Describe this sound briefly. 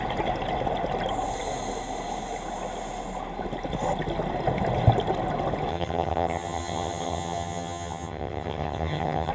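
Scuba regulator breathing underwater, heard through the camera housing.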